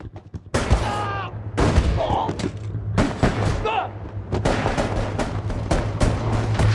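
Gunfire in a film action scene. It starts suddenly about half a second in, and shots follow in quick succession, coming thicker in the second half, over a low steady hum.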